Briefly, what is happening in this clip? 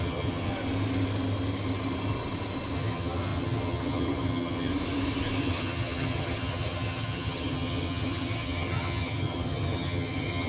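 Steady diesel-engine running sound from a radio-controlled model fire engine's sound module, with a low pulsing hum, over background chatter.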